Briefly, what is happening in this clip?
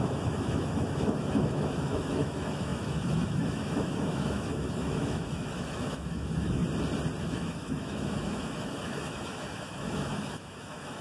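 Thunder rumbling in long rolling swells over steady rain.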